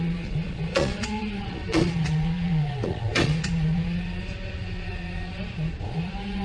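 A steady motor hum that sags in pitch now and then and recovers, with three sharp knocks over it, about a half, one and a half and three seconds in.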